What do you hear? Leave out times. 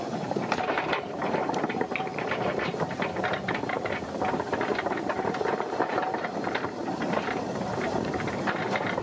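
Rusty narrow-gauge railway wagon chassis rolling along the old track when pushed by hand.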